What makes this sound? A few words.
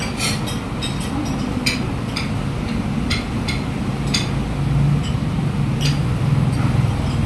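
cutlery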